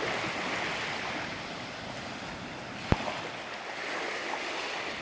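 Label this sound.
waves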